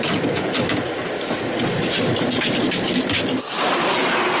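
Passenger train running, its wheels clicking and clacking over the rails. About three and a half seconds in, the sound switches to the louder, even rush of the coaches passing by.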